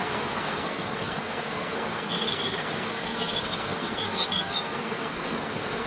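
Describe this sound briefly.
Waterfall ambience: falling water making a steady rushing hiss, with a faint steady insect-like buzz underneath.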